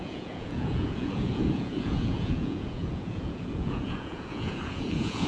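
Strong wind buffeting the microphone in a heavy, gusting rumble, with breaking surf hissing underneath.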